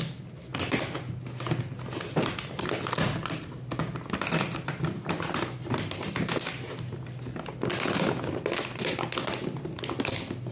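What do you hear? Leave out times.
Plastic snack packaging handled while a cashew pouch is opened by hand: irregular crinkling and rustling of the plastic, with a few sharper knocks.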